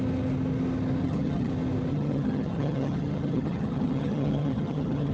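Airliner cabin noise in flight: a constant rush of engine and airflow noise with a steady low hum running through it, unchanging throughout.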